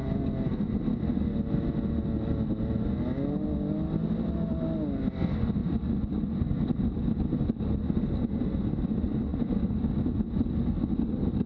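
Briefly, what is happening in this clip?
Can-Am Maverick X3 side-by-side's turbocharged three-cylinder engine running under load on a rough dirt trail, heard from inside the open cab along with steady ride noise.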